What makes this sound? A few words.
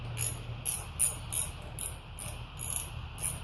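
ratchet wrench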